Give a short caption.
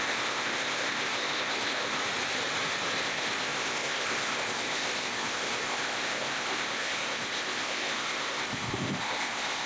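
Heavy rain pouring down in a steady, dense hiss.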